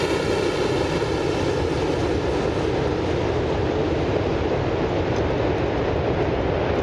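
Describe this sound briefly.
Rocket launch heard from right beside the pad.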